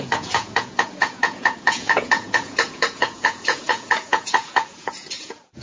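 A cleaver chopping rapidly on a wooden board to mince fresh herbs, in a steady rhythm of about four to five strokes a second, each chop with a short metallic ring. The chopping stops about four and a half seconds in.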